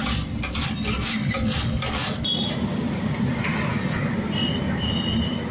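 A metal perforated skimmer scraping and clattering against a large iron kadai as potato chips are stirred and lifted in hot frying oil. The strokes come thick and fast in the first half, then thin out. A steady low hum runs underneath.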